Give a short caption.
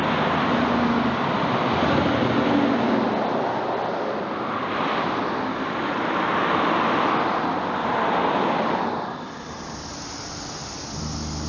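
Highway traffic passing one vehicle after another: trucks and cars.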